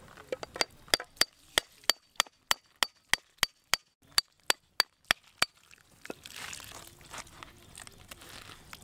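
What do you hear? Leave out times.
A steel cleaver being struck over and over as it is driven through a whole jackfruit.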